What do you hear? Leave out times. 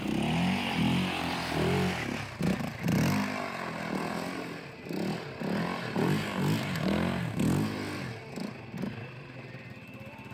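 Yamaha Raptor 700R ATV's single-cylinder four-stroke engine revving hard under load as it climbs a dirt hill, the pitch surging up and down again and again with the throttle.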